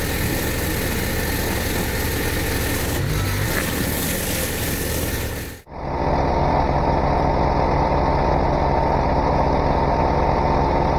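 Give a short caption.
Pressure washer cleaning block paving through a BE 16-inch Whirl-A-Way rotary surface cleaner.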